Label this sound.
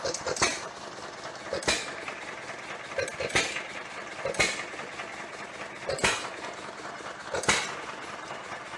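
stationary engine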